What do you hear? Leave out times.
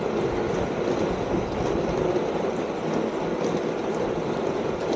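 Steady rain falling on a corrugated metal roof: an even rush of noise with faint ticks from single drops.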